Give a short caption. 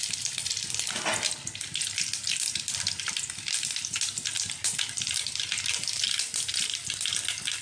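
Mustard seeds and chopped shallots sizzling and crackling in hot oil in a steel kadai, with many fine pops and two sharper clicks. This is the tempering stage, with the mustard seeds popping.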